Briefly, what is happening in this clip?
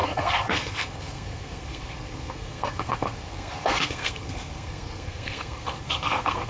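Pages of a large photobook being turned by hand: paper sliding and rustling, with several sharp paper snaps.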